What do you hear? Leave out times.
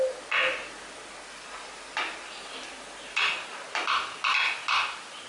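Light, irregular metallic clicks and taps, about ten of them, from a screwdriver working the small screws on the metal head of a longarm quilting machine.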